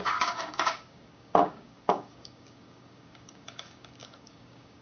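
Metal binder clip handled and clamped onto a stainless steel kitchen chopper/scraper: a brief scratchy handling sound, then two sharp clicks about half a second apart, followed by a few faint taps.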